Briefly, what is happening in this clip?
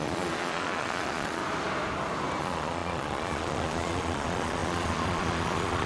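Road traffic on a multi-lane avenue: cars and motorcycles passing in a steady rush that grows gradually louder.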